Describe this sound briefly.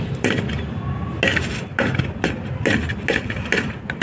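Small red plastic toy bat repeatedly hitting a plastic ball hung in a mesh net.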